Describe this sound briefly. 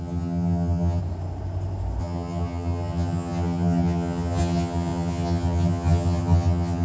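Small bus heard from inside the cabin.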